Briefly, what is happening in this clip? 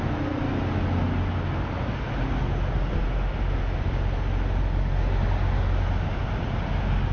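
Steady low rumble of diesel semi-trucks in a truck stop lot, with a tractor-trailer driving past.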